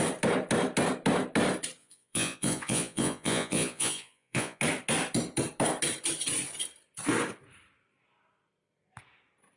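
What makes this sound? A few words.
spoon on frost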